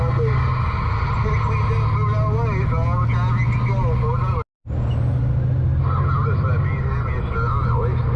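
Semi truck's diesel engine droning steadily inside the cab at highway speed, with indistinct voices over it. The sound cuts out completely for a moment about four and a half seconds in.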